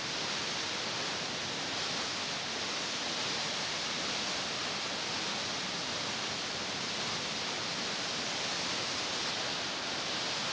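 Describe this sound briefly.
Water rushing out of a concrete dam's open bottom sluice gates and churning as whitewater in the channel below: a loud, steady rush.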